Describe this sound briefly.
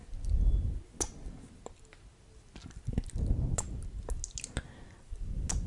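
Close-miked ASMR mouth sounds.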